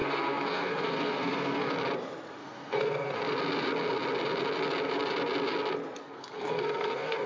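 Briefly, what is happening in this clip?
A metalworking machine tool cutting steadily in three long runs.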